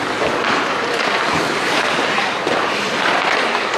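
Ice hockey play: skate blades scraping across the ice under a steady hiss, with several sharp clacks of sticks and puck, one about a second in and a quick cluster past three seconds.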